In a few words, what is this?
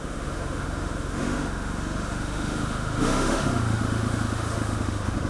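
motorcycle engine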